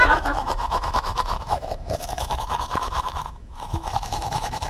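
Manual toothbrush scrubbing teeth in quick back-and-forth strokes, with a short pause about three and a half seconds in.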